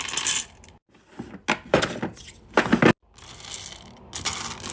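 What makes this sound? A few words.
wax beads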